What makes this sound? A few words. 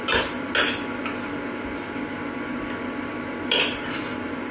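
spoon and pot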